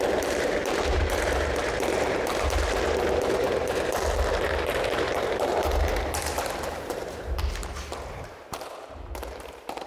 Neuss, Deutschland - museums island hombroich, tilapia sculpture
Inside the sculpture building named Tilapia by Katsuhito Nishikawa at museums island Hombroich. The sounds of claps and voices resonating in the concav ceiling reflecting concrete and metal structure.
soundmap d - social ambiences, topographic field recordings and art spaces